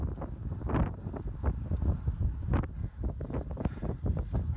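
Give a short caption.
Wind buffeting the microphone of a camera on a moving road bicycle, a steady low rumble throughout.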